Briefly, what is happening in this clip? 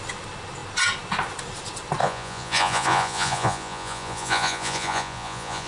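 Bare pressed-steel toy tractor parts clinking and tapping against each other as they are handled and fitted together: a run of light metallic clinks.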